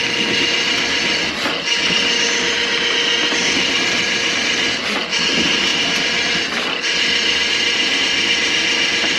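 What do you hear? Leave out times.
Electric drain-cleaning machine running steadily, its cable spinning through a drain line clogged with grease.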